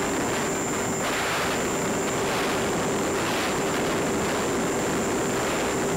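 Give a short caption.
Electric motor and pusher propeller of a Multiplex EasyStar RC plane in flight, heard from a camera in its belly under loud rushing wind noise on the microphone.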